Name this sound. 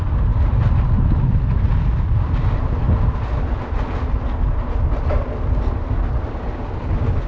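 bike tyres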